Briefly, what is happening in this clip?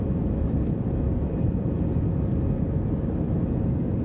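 Cabin noise of an Airbus A319 taxiing, heard from a seat over the wing: a steady rumble under the jet engines' whine.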